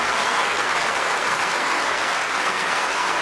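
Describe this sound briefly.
Large theatre audience applauding.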